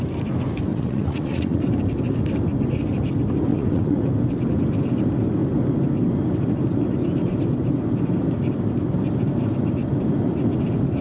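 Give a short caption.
Boeing 787-9 airliner landing, heard from inside the cabin.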